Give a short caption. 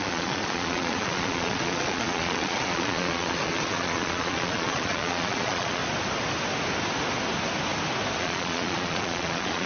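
Water cascading over rocks in a small waterfall, a steady, even rush.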